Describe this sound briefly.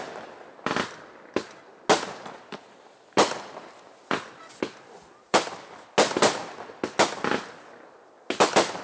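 Fireworks display.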